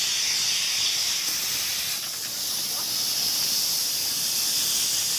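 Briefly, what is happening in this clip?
Tarpaulin edge-hemming machine running with a steady, loud hiss of air and a thin high whine held through it, as the tarpaulin is fed through to hem both edges.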